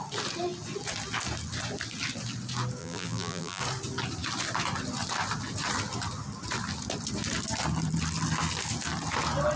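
Footsteps crunching and scuffing on a dirt floor littered with wood debris, as irregular clicks and crunches, over a faint low hum.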